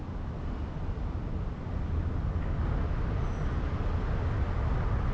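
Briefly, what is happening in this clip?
Steady tyre, road and wind noise from a car driving slowly on a paved road, picked up outside the car's window.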